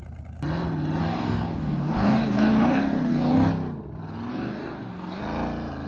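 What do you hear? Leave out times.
Rock buggy's engine revving hard in repeated bursts as it climbs over rock and dirt. The pitch rises and falls again and again.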